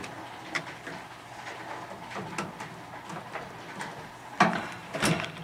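A few light clicks and knocks of plastic and sheet-metal parts being handled as the microwave oven's door-switch panel is worked on, with two sharper knocks near the end.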